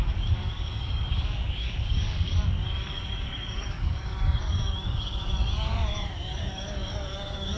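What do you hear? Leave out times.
Quadcopter drone propellers whining, a buzzing tone whose pitch wavers and glides up and down as the drone manoeuvres, over a low rumble.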